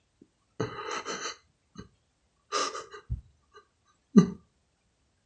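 A man's gasping, sobbing breaths in several short bursts with silent gaps between, the sharpest about four seconds in.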